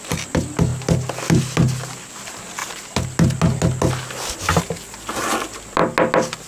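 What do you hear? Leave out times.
Tiles being tapped down into mortar.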